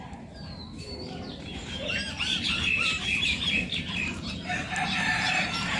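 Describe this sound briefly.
Birds chirping, with a rooster crowing among them.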